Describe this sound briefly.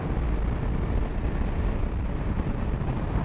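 Yamaha MT-09's three-cylinder engine running at a steady cruising speed, over a constant rush of wind and road noise.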